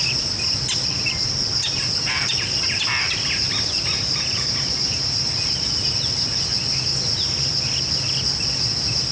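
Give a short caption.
Steady, high-pitched insect drone with a fainter pulsing insect call above it. Many short bird chirps run throughout.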